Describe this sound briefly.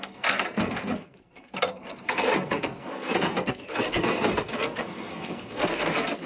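New steel roller feeder chain of a Bharat combine harvester clanking and rattling as it is fed by hand over the feeder house shafts and sprockets and dragged across the steel floor.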